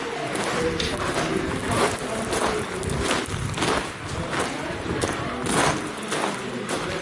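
Footsteps crunching on a loose gravel canyon floor at a walking pace, about two to three crunches a second.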